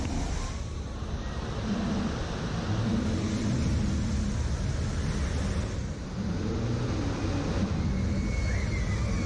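White water rushing down a raft-ride rapids channel and pouring over artificial rock waterfalls: a steady, loud rushing of water.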